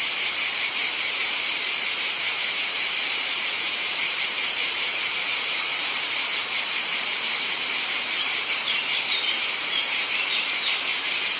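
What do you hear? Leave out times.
Steady, high-pitched insect chorus: an even, shrill buzzing that runs without a break.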